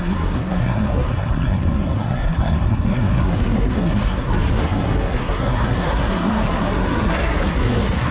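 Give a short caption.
City street traffic heard from a moving bicycle.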